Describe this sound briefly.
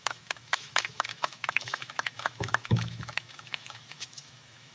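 A small group of people clapping.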